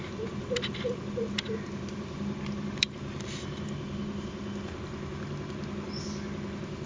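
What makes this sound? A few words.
ambience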